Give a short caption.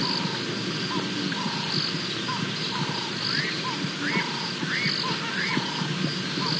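Chorus of insects and frogs calling.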